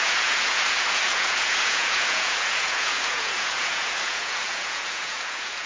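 Audience applause as a sung final note breaks off, an even clatter of clapping that fades gradually.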